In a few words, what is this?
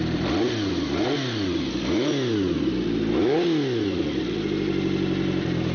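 motorcycle engine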